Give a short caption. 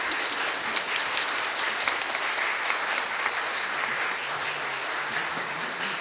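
Congregation applauding the choir.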